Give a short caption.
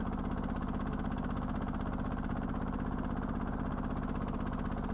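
Single-cylinder diesel engine of a công nông farm cart running steadily under heavy load as it hauls a full load of firewood up a dirt slope.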